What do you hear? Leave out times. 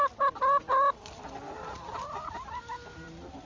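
A free-range flock of hens and roosters clucking and calling continuously. Several louder, drawn-out calls stand out, among them roosters crowing.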